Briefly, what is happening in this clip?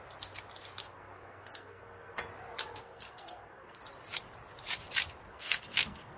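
Ingredients dropping into a small stainless pan of water.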